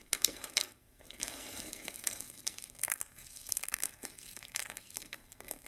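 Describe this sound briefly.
Dry soap being crushed and crumbled in the hands: a steady crackling crunch broken by sharper cracks.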